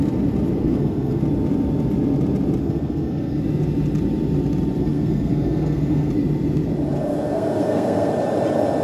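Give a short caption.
Steady rumble of an airliner cabin in flight: jet engine and airflow noise heard from a window seat.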